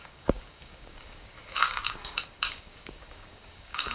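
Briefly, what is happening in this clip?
Toy poodle chewing its dog food, not gulping it down whole.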